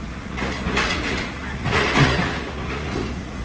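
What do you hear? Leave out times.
Steady low motor-vehicle hum.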